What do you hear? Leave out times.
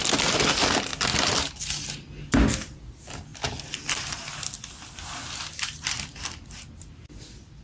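Baking paper crinkling and rustling as it is peeled and pulled away from a slab of set dark chocolate bark, in two long stretches.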